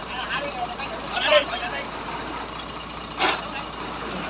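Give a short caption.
Truck engine running steadily, driving a truck-mounted crane as it lowers a boat hull onto the truck bed.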